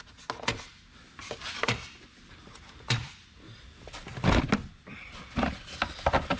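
Plastic clicks and knocks as the intake hose and airbox of a 2014 Ram 1500 are unclipped and pulled loose. There are a few separate sharp clicks, then a louder rubbing knock about four and a half seconds in, and a quick run of clicks near the end.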